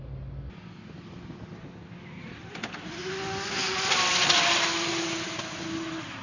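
Drift car sliding past with its engine held at high revs and tyres squealing, swelling to its loudest around the middle and then fading away. A fainter engine is heard before it.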